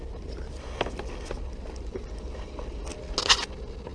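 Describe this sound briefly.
Handling noise from fishing gear: a few light clicks and knocks over a low rumble and a faint steady hum.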